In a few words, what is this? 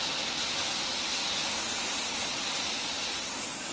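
rain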